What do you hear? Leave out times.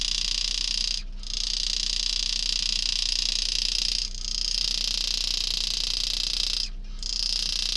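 Power-assisted engraving handpiece buzzing steadily as the graver cuts spiral scrolls into a coin.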